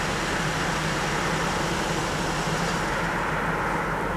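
Steady vehicle noise: a low engine hum under a rushing hiss, whose upper part fades about three seconds in.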